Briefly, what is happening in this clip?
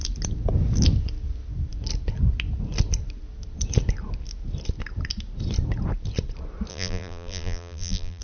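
Wet, close-miked mouth sounds: irregular sticky spit clicks and lip smacks as fingers are licked for ASMR 'spit painting'.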